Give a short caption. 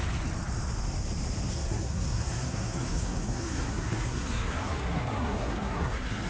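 Wind noise from the airflow of a Duo Discus glider in flight, buffeting the microphone of a camera mounted on its wing. It is loud and steady throughout.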